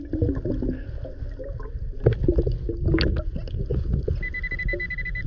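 Underwater scraping, knocking and water rush as a gloved hand digs and fans sand on the bottom. The Nokta Makro PulseDive metal detector gives a steady high beep for about a second near the end, its alert for metal under the coil.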